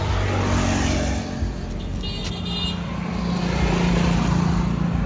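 Road traffic noise: a steady rush of passing traffic and a low engine hum, loudest about three and a half seconds in, with a brief high-pitched tone about two seconds in.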